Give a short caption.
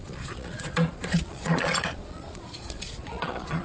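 Angle grinder with a sanding disc spinning up and running steadily, sanding rust off a steel spatula blade clamped in a vise.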